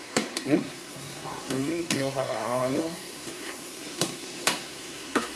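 A spatula stirring shallots and chicken intestines in a steel frying pan, clacking and scraping against the pan a dozen or so times over a steady sizzle of frying.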